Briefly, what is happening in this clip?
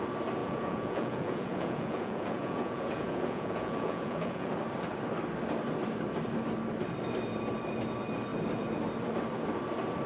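Rice and Sargent 1,500-horsepower cross-compound Corliss steam engine running steadily: a continuous dense mechanical clatter and hiss with a faint steady whine, heard on a cassette recording.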